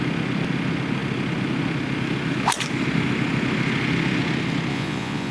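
Golf tee shot: a single sharp crack of the club face striking the ball about two and a half seconds in, the loudest moment, over a steady low background rumble.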